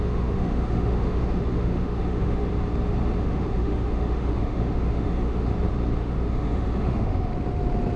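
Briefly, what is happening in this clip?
Motorcycle engine running steadily at road speed with heavy wind rush.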